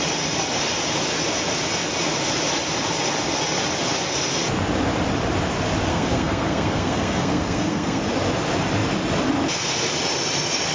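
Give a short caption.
Carrier jet aircraft engines running on the flight deck: a loud, steady roar with a high turbine whine over it. The sound changes abruptly a few times.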